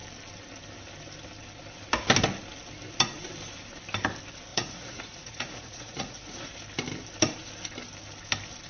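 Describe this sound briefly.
A plastic spoon stirring pork in a simmering sauce in a frying pan, with scattered scrapes and taps against the pan over a faint steady sizzle.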